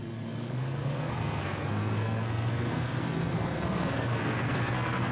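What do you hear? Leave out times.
City street traffic.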